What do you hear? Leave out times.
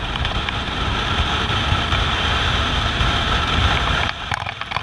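Motorcycle riding at road speed.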